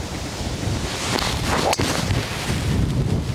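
Steady wind buffeting the microphone, with one sharp crack about one and a half seconds in: a driver striking a golf ball off the tee.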